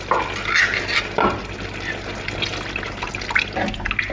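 Coconut milk pouring and dripping from a can into a pot of simmering noodles, with a few sharp clunks, the loudest about one and a half seconds in. Near the end a wooden spatula starts stirring the pot.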